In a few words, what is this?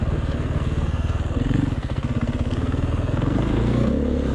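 motorcycle engine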